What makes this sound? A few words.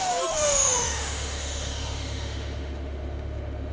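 power drill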